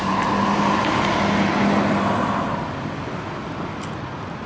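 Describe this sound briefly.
A motor vehicle going past.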